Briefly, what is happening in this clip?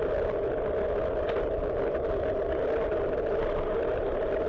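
Wind and riding noise rushing over a bicycle-mounted action camera's microphone, a loud, steady rumble that never lets up.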